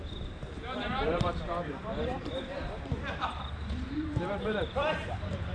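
Players' voices calling out across a five-a-side soccer pitch, faint and distant, with a couple of short knocks.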